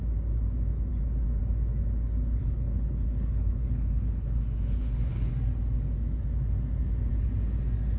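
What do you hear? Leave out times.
Car interior road noise while driving on a highway: a steady low rumble of engine and tyres.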